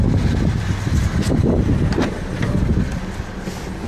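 Ford Ka+ 1.2 idling, heard under rumbling wind and handling noise on the microphone, with a few light knocks. The rumble eases about halfway through, leaving a steadier low idle hum.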